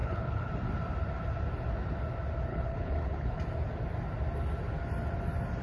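Amtrak train with ACS-64 electric locomotives receding down the track: a steady low rumble with a thin high whine over it, easing slightly at the start and then holding.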